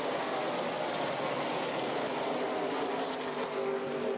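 A pack of NASCAR Cup stock cars racing past at full speed, their V8 engines loud and steady.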